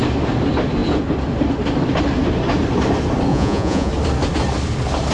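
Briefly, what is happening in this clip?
Passenger train running on the rails, heard from an open carriage window: a steady rumble with irregular wheel-on-rail clicks and clatter.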